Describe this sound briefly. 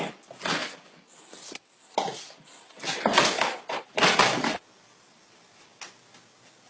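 A scuffle of a cat and a dog on a small padded stool.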